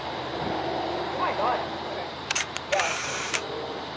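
A quick run of camera shutter clicks a little past halfway, over faint voices and steady outdoor background noise.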